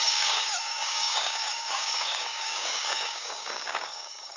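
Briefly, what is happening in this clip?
Takeuchi TL12R2 compact track loader's engine and hydraulics clearing snow, sped up by the time-lapse into a steady high-pitched whine over a busy mechanical clatter.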